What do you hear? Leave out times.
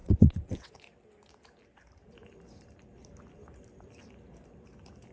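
Maltese puppies eating dry kibble from glass bowls: soft chewing and crunching with small clicks.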